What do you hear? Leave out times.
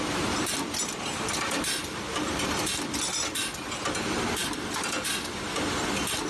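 Multi-spindle door-hinge drilling and chamfering machine running, its spindle motors humming under a continuous rapid clatter and clinking of steel hinge leaves.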